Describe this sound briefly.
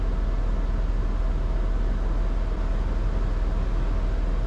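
Helicopter running with steady engine and rotor noise and a constant mid-pitched whine.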